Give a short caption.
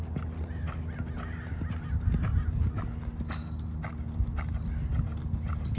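A horse loping around a sand arena.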